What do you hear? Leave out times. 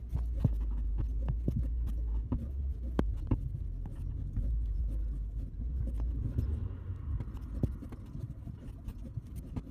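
Mini pipe-slice cutter being turned by hand around copper pipe to cut it to length: irregular light clicks and scraping over a low rumble.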